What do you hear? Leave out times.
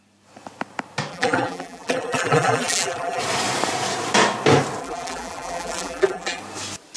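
A metal baking tray clattering and scraping as it is slid onto the rack of an oven, over a steady hum.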